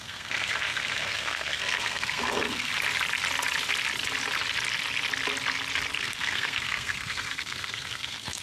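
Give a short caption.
Hot oil sizzling and crackling as whole chickens deep-fry in a wide pan of oil.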